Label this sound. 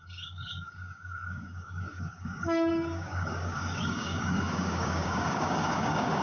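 train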